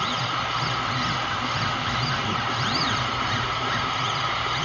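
ACMER S1 diode laser engraver running an engraving job: its stepper motors give faint whines that rise and fall in pitch several times as the laser head moves, over a steady whirring hiss.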